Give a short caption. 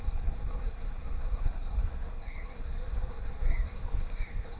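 Bayangtoys X16 brushless quadcopter's motors and propellers buzzing steadily overhead, under a loud low rumble of wind on the microphone.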